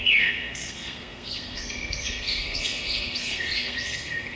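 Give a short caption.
Songbird singing.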